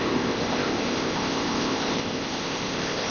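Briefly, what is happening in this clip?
Ordinary passenger train heard from inside a third-class coach as it runs along the track.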